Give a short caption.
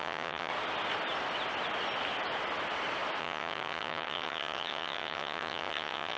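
Steady hiss of outdoor ambience through a trail camera's microphone.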